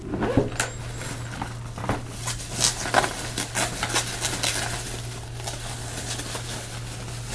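Plastic bubble wrap crinkling and rustling as it is handled and pulled off an object, with a string of short sharp crackles.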